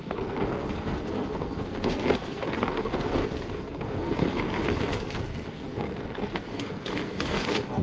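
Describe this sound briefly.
Hyper Explorer mountain bike being ridden fast along a dirt trail: a steady rumble of tyres on dirt and pine needles.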